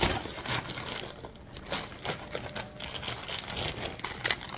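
Small plastic zip-top bags crinkling and rustling as they are handled, in irregular crackles with the sharpest one about a quarter second in.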